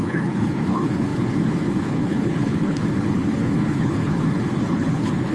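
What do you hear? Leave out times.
Steady airliner cabin noise heard from a passenger seat during the approach to landing: engine and airflow noise, even and unbroken, heaviest in the low range.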